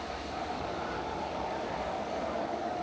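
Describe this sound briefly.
São Paulo Metro Line 2 train running through the station.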